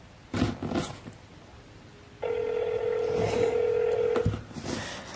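Smartphone on speaker playing the ringback tone of an outgoing call: one steady ring about two seconds long, starting between one and a half and two and a half seconds in, while the call waits to be answered. Two short clicks come before it.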